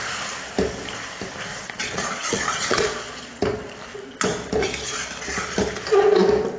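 Slotted metal spatula stirring mutton liver in yogurt masala in a stainless steel kadai: repeated scraping strokes and several knocks against the pan over a steady sizzle of frying.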